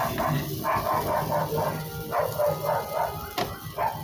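A dog barking over and over in quick succession, about four barks a second. Two sharp clinks come near the end.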